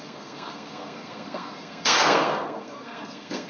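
A single handgun shot about one and a half seconds in, loud and ringing on in the echo of an indoor range.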